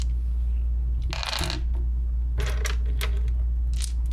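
Handful of polyhedral dice clicking and clattering against each other and a wooden tabletop in several short bursts, the loudest about one and a half seconds in.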